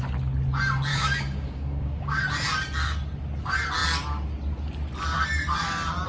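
Domestic geese honking, a burst of harsh calls roughly every second or so, over a steady low hum.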